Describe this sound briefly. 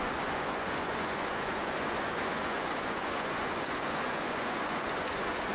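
Heavy rain pouring steadily onto flooded ground: a dense, even hiss with scattered sharper drop hits.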